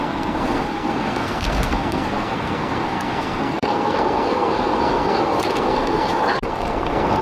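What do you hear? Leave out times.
River water running steadily over stones, with repeated bouts of sloshing and splashing as pieces of animal tripe are dipped and swished in the current to wash them.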